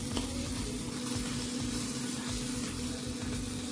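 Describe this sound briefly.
Salmon fillet searing in a pan over high heat, a steady loud sizzle. A steady low hum runs underneath.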